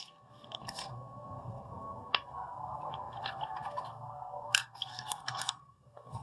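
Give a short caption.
Crisp crinkling and crackling of thin pastry sheets being handled and rolled into cigar shells, with a few sharp clicks scattered through, over a faint low steady hum.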